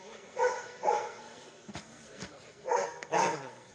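A dog barking: four short barks in two pairs, one pair about half a second to a second in and another about three seconds in.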